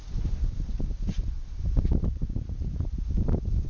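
Wind buffeting the microphone: an uneven low rumble with scattered short knocks.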